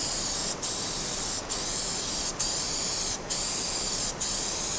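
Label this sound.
spray can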